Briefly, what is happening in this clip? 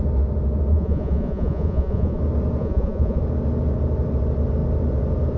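ÖBB diesel railcar's engine and running gear heard from inside the driver's cab: a steady, deep rumble with an even engine drone while the train runs along the line.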